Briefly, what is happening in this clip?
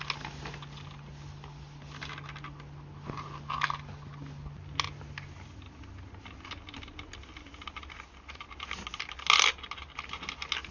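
Small plastic clicks and taps as a toy-telephone candy dispenser is handled, its buttons, handle and little candy tray clicking irregularly, a few clicks louder than the rest.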